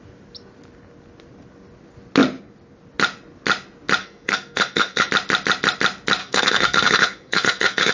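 Smart Parts Shocker SFT electropneumatic paintball marker firing: one loud shot about two seconds in, then shots that speed up from about two a second to a quick string, ending in two rapid bursts where the shots nearly run together.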